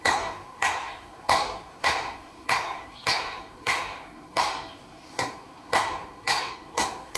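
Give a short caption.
Hand hammer striking a hot steel bar on an anvil, drawing out a taper.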